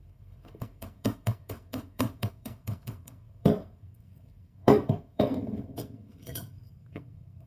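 An eating utensil clinking against a bowl while egg is worked into noodles: a quick run of light taps, about five a second, then a louder knock and a few louder scraping clinks.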